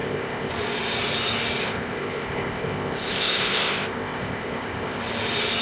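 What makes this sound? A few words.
grinding wheel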